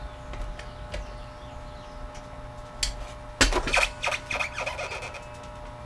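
Light handling noises: small clicks, taps and rubbing as spark plug caps are fitted onto a 111 cc twin-cylinder engine in its styrofoam packing, with a cluster of louder clicks about three and a half seconds in, then a large vernier caliper set against the engine.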